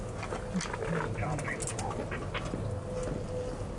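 Indistinct shouting from several men at a distance, in short scattered calls, over a faint steady hum.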